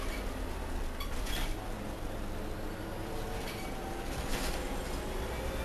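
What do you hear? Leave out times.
Inside a 2003 Irisbus Agora L CNG city bus on the move: a steady low rumble from its Renault MGDR gas engine, with a few sharp knocks and rattles from the body.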